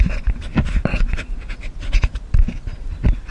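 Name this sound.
water splashing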